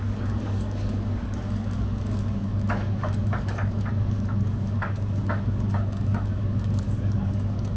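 Metal kebab skewers clinking against each other and the grill as they are turned over charcoal, a quick run of about a dozen sharp clinks in the middle, over a steady loud low motor hum.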